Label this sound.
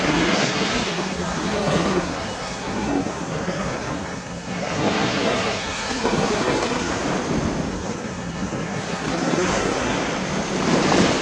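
ocean surf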